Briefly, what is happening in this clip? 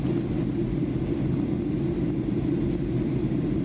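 Steady in-flight cabin noise of a Boeing 737-800, the CFM56 engines and rushing airflow heard inside the cabin as a loud, even low roar.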